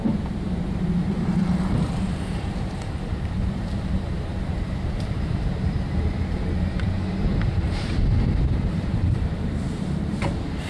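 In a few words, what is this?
traffic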